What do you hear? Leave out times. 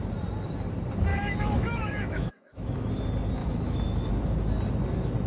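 Steady low road and engine noise inside a semi-truck cab.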